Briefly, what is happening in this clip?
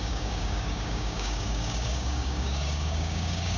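Diesel engines of two antique crawler bulldozers, a Caterpillar D8 and an Allis-Chalmers HD-16, running under load while pushing dirt. The deep engine note dips and picks up again a couple of times as the load changes.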